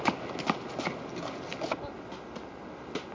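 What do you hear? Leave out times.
A string of sharp, irregular taps and clicks over a steady background hiss.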